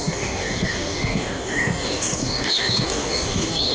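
Birds chirping over a steady low background noise: short high chirps come and go, more of them in the second half.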